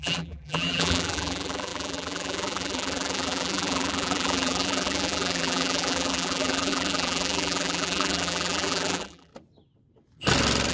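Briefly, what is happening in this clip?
Milwaukee cordless impact wrench hammering the strut-to-knuckle bolts tight.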